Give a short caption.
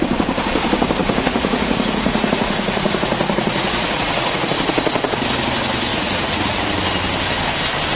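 Boeing CH-47 Chinook tandem-rotor helicopter hovering close by, its rotors beating rapidly over a steady high turbine whine, under load while dipping and lifting a water bucket.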